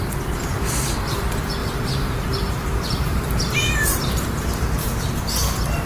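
A domestic cat gives one short, high meow that falls slightly in pitch about three and a half seconds in, over a steady low background hum and faint scattered ticks.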